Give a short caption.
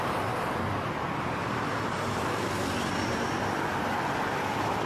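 Road traffic noise.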